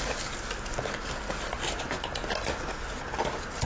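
Small cardboard box handled and closed: rustling and light clicks of card and paper, with one sharper knock near the end.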